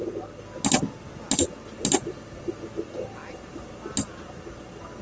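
A few separate sharp clicks from a computer keyboard and mouse being worked, each a quick double click, spread out with pauses between them.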